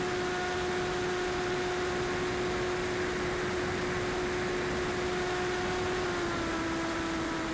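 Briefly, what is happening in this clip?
Onboard sound of a Multiplex DogFighter RC plane's electric motor and propeller in flight: a steady whine over loud wind rush on the microphone.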